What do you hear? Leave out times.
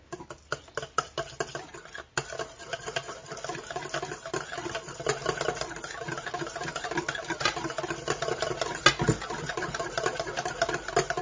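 Wire hand whisk beating a mousse base in a stainless-steel bowl.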